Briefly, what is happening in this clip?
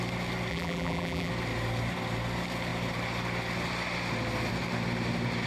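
Diesel concrete mixer pump running steadily while pumping concrete through its delivery hose.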